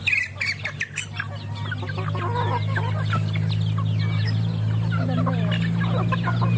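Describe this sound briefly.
A flock of young chickens clucking and calling continuously as they crowd around to be fed.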